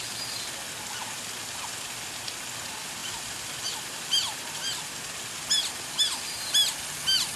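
Otter giving a string of short, high-pitched squeaking chirps, about eight to ten of them, starting about halfway through, over the steady splash of running water in the enclosure.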